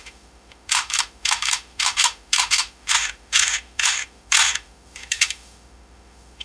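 Hard plastic toy transformation device being handled and turned over: a quick run of short clicks and scrapes, two or three a second, that stops about five and a half seconds in.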